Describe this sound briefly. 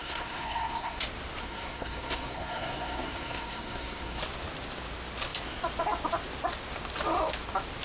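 Flock of hens clucking.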